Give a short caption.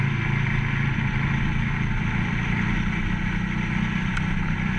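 Ducati ST3s V-twin motorcycle engine under way, heard from the bike itself, with a steady running note.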